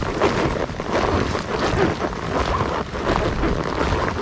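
Horse walking on a trail: irregular hoof falls and rustling over a steady noisy hiss.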